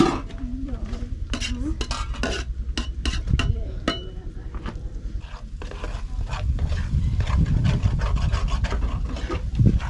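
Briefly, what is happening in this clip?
Food being stirred in a pan or pot over a fire: a utensil scraping and clinking against the pan many times, with sizzling.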